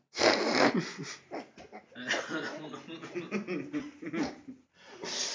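A man laughing in broken bursts, ending in a breathy burst near the end.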